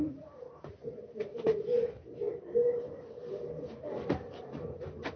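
A bird cooing over and over in a low pitch, with a few sharp clicks or knocks, the loudest about one and a half and two and a half seconds in.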